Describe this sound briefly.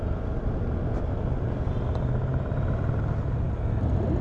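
Many motorcycle engines running together at low speed in a slow-moving procession, a dense steady rumble.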